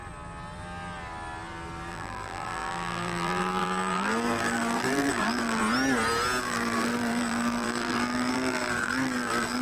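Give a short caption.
Radio-controlled Yak 55M aerobatic plane's motor and propeller, its pitch wavering quickly up and down with throttle as the plane hovers nose-up near the ground.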